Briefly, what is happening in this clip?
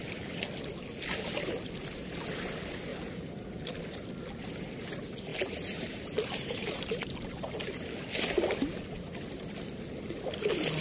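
Steady rush of water flowing over a weir, with scattered light clinks and rustles as a cast net's chain weights and mesh are handled.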